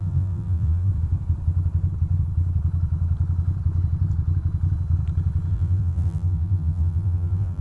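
2006 Ducati Monster 620's air-cooled L-twin engine running at low speed in slow traffic, a steady low rumble with a lumpy beat.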